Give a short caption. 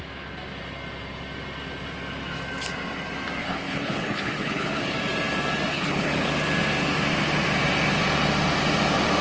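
Claas tractor's diesel engine running as it drives over a silage clamp, packing chopped grass.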